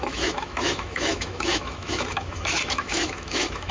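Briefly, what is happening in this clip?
Trigger spray bottle squeezed again and again, spraying into a glass bowl of aquarium gravel.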